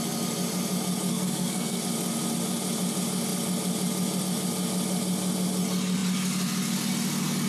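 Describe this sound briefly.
BMW M3 engine idling steadily while warming up, heard from the open engine bay by its cone air filter.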